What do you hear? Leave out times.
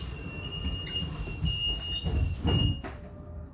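Train door-closing warning.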